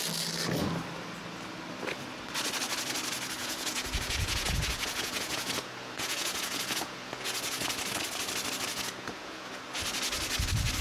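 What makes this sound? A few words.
disc sander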